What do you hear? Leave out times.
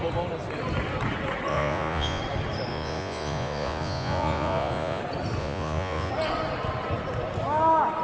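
A basketball bouncing on a hardwood gym floor, under spectators' chatter echoing through a large hall.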